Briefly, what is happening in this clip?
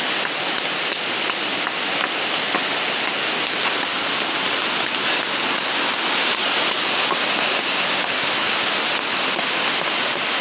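Heavy, steady rain.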